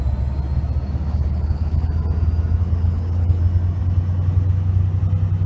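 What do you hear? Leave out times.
Vossloh diesel-electric locomotive running, a heavy low engine drone that builds and stays loud.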